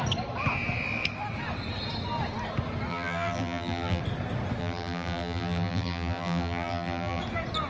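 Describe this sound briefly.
A basketball bouncing and being dribbled on a hardwood gym court during play, with voices echoing around the hall.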